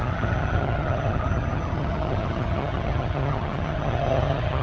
Berlin, Littenstr., courtyard
Berlin, Littenstr. courtyard, sounds and echos of the christmas fun fair vis-a-vis.
(tech note: SD702, NT1a A-B 60cm)